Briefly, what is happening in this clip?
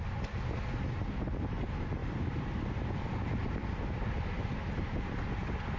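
Steady rush of wind noise on the microphone of a bicycle rider's camera at race speed, heaviest in the low end.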